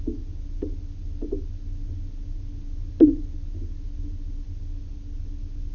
Condensation had formed on the metal roof of the South Gateway Pavilion at Coler Mountain Bike Preserve. This is a geophone recording from the wood trim on the floor of the pavilion of water droplets landing on it from the roof.